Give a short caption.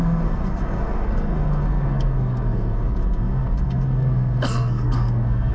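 Porsche 718 GT4's flat-six engine heard from inside the cabin over road noise on a wet surface.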